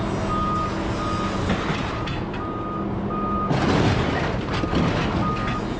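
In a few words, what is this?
reversing alarm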